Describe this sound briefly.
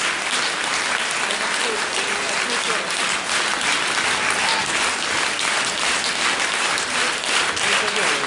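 Theatre audience applauding steadily, many hands clapping at once.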